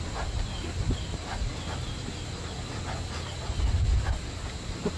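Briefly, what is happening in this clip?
Outdoor ambience: a steady high insect drone with faint, repeated short chirps.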